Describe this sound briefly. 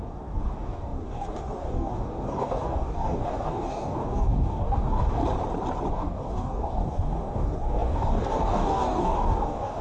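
Wind buffeting the microphone with a low rumble over small waves washing against jetty rocks, swelling now and then.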